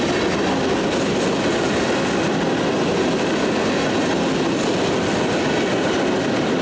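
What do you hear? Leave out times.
Freight train's tank cars and covered hopper cars rolling steadily past at a grade crossing: a continuous rumble with the clatter of wheels over the rail joints.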